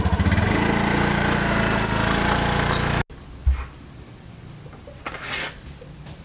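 Motorcycle engine starting with a fast pulsing burst, then running steadily and loudly. It cuts off abruptly about a third of the way in, leaving quiet outdoor background with one low thump soon after.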